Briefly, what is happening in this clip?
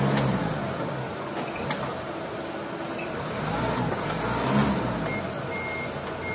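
Forklift with a paper-roll clamp at work.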